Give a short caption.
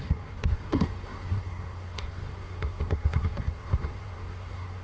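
Computer keyboard being typed on: irregular key clicks, a few at a time with short pauses, over a low steady hum.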